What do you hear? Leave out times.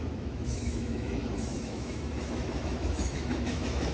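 BNSF double-stack intermodal freight train cars rolling past close by: a steady low rumble of steel wheels on the rails, with a higher hiss from the wheels coming and going a few times.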